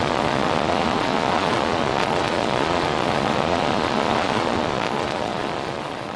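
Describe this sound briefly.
Steady, faint hiss of an open microphone's background noise.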